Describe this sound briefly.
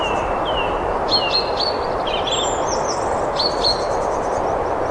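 Several songbirds chirping and trilling in short repeated notes throughout, over a steady rushing background noise.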